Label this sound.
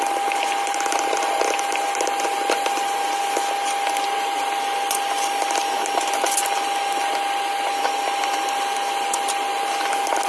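plastic film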